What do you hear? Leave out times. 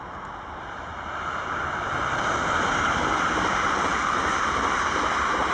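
NS Sprinter Lighttrain (SLT) electric multiple unit passing close by.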